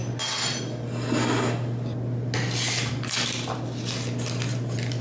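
Two quick clinks of a utensil on a ceramic dish, then soft rustling and scraping as a stick of butter is unwrapped from its paper wrapper and handled on a wooden board. A steady low hum runs underneath.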